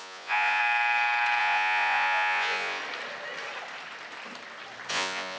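Ice rink scoreboard buzzer sounding once, a steady harsh tone of about two seconds that starts abruptly, over faint arena voices. It is the buzzer that ends play, after which the team gathers around its goalie. A short, loud burst of noise follows near the end.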